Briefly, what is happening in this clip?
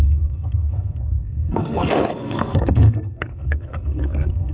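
Muffled low rumble of water heard through a camera held underwater.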